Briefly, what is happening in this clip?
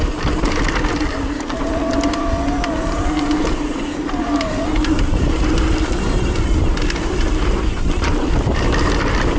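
Mountain bike descending a loose dirt trail at speed: wind rushing over the microphone and tyres rolling on dirt, under a steady buzzing tone.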